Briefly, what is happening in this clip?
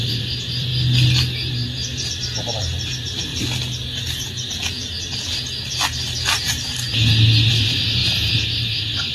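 Crickets chirping steadily in a fast, even pulse.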